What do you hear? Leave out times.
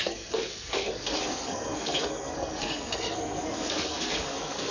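Stir-frying in a wok over a gas burner: a steady hiss.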